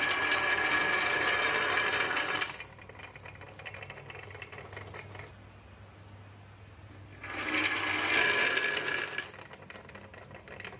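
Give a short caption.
Marbles and small toy vehicles rolling and clattering down a wooden marble run and ramp track. Scattered clicks come first.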